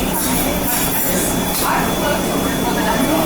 Soundscapes > Urban
Coffee Shop Ambience , Northtown Coffee, Arcata, CA
Field recording of a cafe in Arcata California. Getting Coffee in line at Northtown Coffee, with all the hubbub of humans and espresso machines. footsteps, talking, chattering, clinks, clanks, air, and coffee being poured. Recorded with a Tascam DR-05 and lightly processed in Reaper. Enjoy~
fx, general-noise